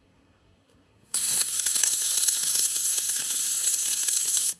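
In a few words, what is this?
welding arc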